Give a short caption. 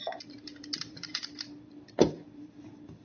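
Biscuit dough being turned out of a mixing bowl onto a floured counter.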